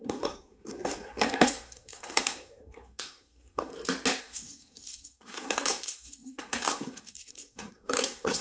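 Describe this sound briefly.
Crenova plastic magnetic building tiles clicking as they snap together and clattering against a wooden table, in many quick irregular clicks and knocks.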